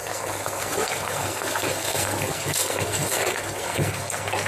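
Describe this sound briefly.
Mutton curry simmering in a pot, a steady bubbling hiss with a few sharper clicks.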